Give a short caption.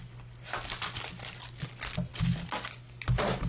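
Trading-card pack wrappers crinkling and tearing as packs are opened, with cards being handled: a run of irregular rustles and sharp snaps, a few of them louder, over a steady low hum.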